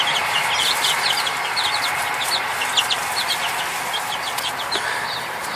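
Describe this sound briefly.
Young chicks peeping and cheeping over and over, with soft clucks, as they forage in straw and grass.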